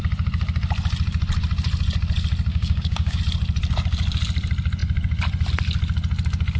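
A small engine running steadily, a low even pulsing that does not change, with a few faint ticks over it.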